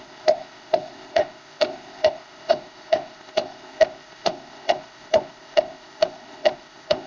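Steady, evenly spaced ticking, a little over two sharp ticks a second, each with a short pitched ring.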